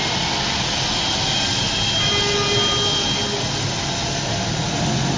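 Twin turbine engines of an MD 902 Explorer air ambulance helicopter running on the ground before take-off: a steady turbine whine over a dense rush of noise, with some of its tones edging up in pitch near the end.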